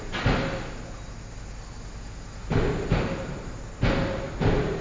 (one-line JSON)
{"title": "Jinsnan, New Taipei City - Factory machinery sounds", "date": "2012-07-11 10:00:00", "latitude": "25.21", "longitude": "121.60", "altitude": "89", "timezone": "Asia/Taipei"}